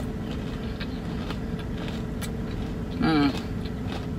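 A person chewing crunchy fried chicken, with a few faint clicks over a steady low background hum, and a short hummed 'mm' a little over three seconds in.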